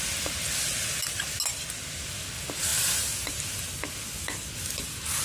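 A metal spoon clinks and scrapes against a metal pan while stirring jackfruit jam into hot, bubbling jaggery syrup, over a steady sizzle. The sharpest clinks come a little over a second in, followed by lighter taps every half second or so.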